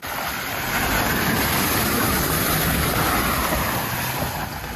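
Mahindra Thar driving through shallow water at the edge of a lake, its tyres throwing up spray: a rushing splash with a low engine note under it, swelling about a second in and fading over the last two seconds.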